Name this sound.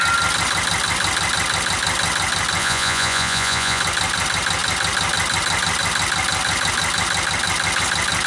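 tractor engine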